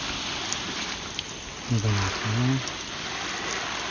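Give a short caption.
Rain falling steadily on a car and the wet pavement: an even hiss of drops.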